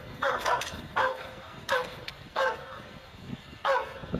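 Pit bull barking in single sharp barks, about seven, at an irregular pace, each dropping quickly in pitch, aimed at a decoy in a bite suit during protection training.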